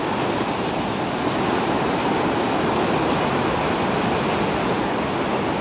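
Ocean surf washing over rocks, a steady rushing.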